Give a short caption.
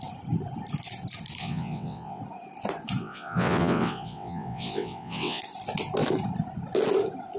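Hands handling plastic stationery, gel pens and a plastic tub, making irregular rustles, clicks and crinkles.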